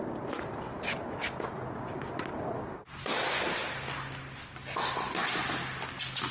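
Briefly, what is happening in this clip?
Tennis rally: sharp pops of racket strings striking the ball and the ball bouncing on a hard court.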